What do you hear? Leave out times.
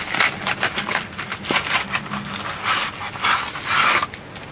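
A small cardboard box of incense sticks being opened by hand: scattered light clicks and short rustles of card and packaging.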